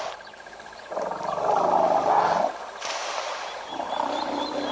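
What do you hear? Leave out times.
A large wild animal calling.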